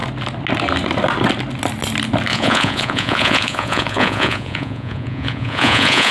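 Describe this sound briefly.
Plastic candy wrappers crinkling and rustling in short bursts as hands sort through a pile of wrapped candies.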